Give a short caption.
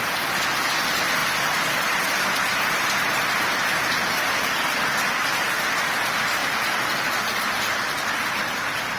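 A large crowd applauding.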